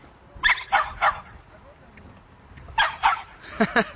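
Short barks in two quick runs of three, the first about half a second in and the second near the end.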